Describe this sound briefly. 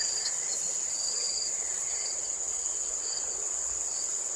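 Insects in chorus.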